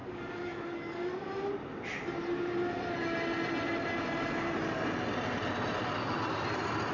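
Infrastructure evaluation vehicle IEV100 running through a station and passing close by. Its running noise grows steadily louder as it nears, with a faint wavering hum under it and a single sharp clank about two seconds in.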